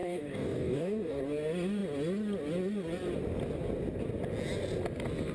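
Yamaha YZ125 two-stroke motocross engine heard close up from on the bike, its pitch rising and falling over and over as the throttle is worked. About three seconds in the engine's pitch drops out under a rough, rushing noise.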